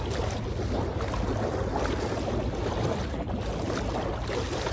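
Wind rumbling on the microphone over small lake waves lapping steadily at a sandy shore.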